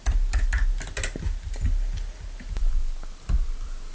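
Computer keyboard and mouse clicking: a string of irregular key presses and clicks as numbers are typed into a size box.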